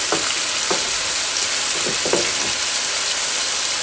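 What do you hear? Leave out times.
Seasoned chicken breasts frying in hot olive oil in a skillet: a steady sizzle with a few faint pops and crackles.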